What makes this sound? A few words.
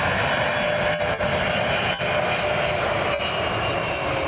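jet airliner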